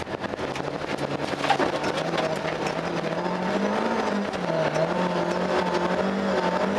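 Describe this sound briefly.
Volvo 240 rally car's engine heard from inside the cabin at full stage pace on gravel, revs climbing and dropping again and again through gear changes, over a steady rush of gravel road noise. A few sharp knocks cut through.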